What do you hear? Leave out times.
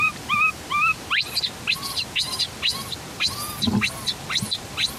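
Baby macaque crying.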